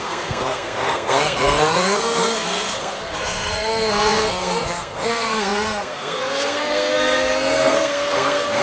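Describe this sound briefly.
Small two-stroke petrol engines of 1:5 scale RC rally cars, several at once, revving up and down as the cars accelerate and brake through a coned course.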